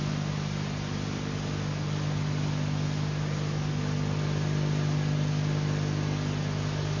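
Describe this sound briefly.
Steady electrical hum under an even hiss, with no other sound. The hum is a low buzz made of several tones, the strongest about 150 Hz.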